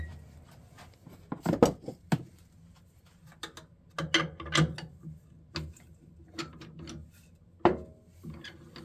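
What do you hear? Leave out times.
A cherry burl blank being handled on a stopped wood lathe.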